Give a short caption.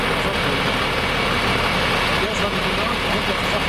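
Fire engine's engine and pump running steadily, with water spraying from the hoses.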